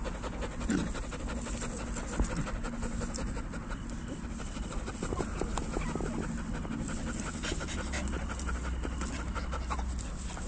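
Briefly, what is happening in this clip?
German Shepherd panting hard and fast, close up, in an even rapid rhythm.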